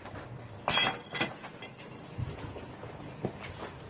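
Steel foothold traps and chain clanking as they are set down: one sharp loud clank about a second in, followed by a few lighter clinks.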